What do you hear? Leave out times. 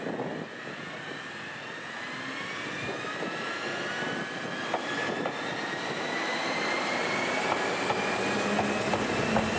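Ohmi Railway 100 series (ex-Seibu 101 series) two-car electric train pulling away.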